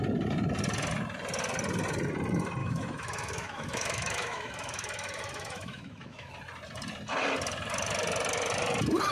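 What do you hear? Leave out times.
Small engine of a homemade mini Mahindra tractor running steadily while it pulls a trolley loaded with children, with voices mixed in. The level jumps abruptly a few times.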